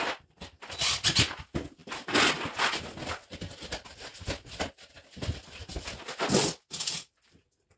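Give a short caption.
Irregular knocks and scrapes of drywall strips being pushed into place at the base of a wall, along with brief runs of a cordless drill driving screws, coming in short bursts with gaps between them.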